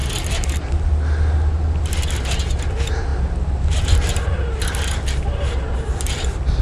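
Baitcasting reel being cranked in short spurts while fighting a hooked bass: bursts of quick ticking and scraping from the reel, over a steady low rumble.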